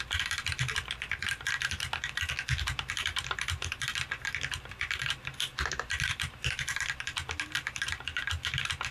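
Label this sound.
mechanical keyboard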